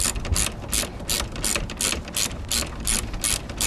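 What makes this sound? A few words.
ratchet wrench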